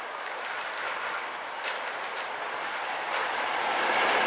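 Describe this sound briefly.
Class 73 electro-diesel locomotive 73969 passing at speed, towing two Class 47 diesel locomotives.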